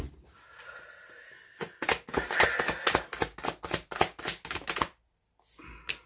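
Tarot deck being shuffled by hand: a rapid run of card clicks and slaps lasting about three seconds, then a shorter run near the end.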